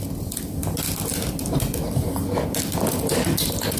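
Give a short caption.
Irregular small clicks and crinkly rustling from close handling near the microphone.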